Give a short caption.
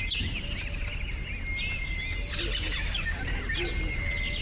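Fruit bats squeaking and chirping as they crowd together and feed: a continual scatter of short, high-pitched squeaks with a few sharper clicks among them.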